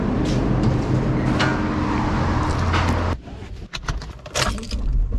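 A steady low mechanical drone with a hum, cut off suddenly about three seconds in. After the cut, a run of sharp clicks and rattles inside a car: a seatbelt pulled across and keys jangling by the ignition.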